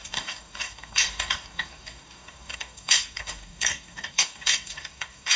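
Irregular light metallic clicks and taps of a nut and bolt being undone by hand on a chromed bicycle springer fork link, the metal parts knocking together as they are worked apart.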